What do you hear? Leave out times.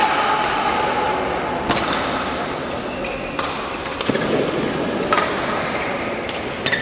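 Badminton rally in a large hall.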